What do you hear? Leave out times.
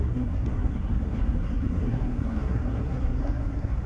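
Kawasaki Ninja 300's parallel-twin engine running at a steady cruising speed under heavy wind rush on the helmet camera's microphone.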